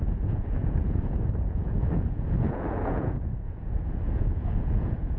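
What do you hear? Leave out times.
Wind rushing over the camera microphone as a snowboard slides down a groomed run, with the board's edge scraping across the snow in several louder surges on the turns.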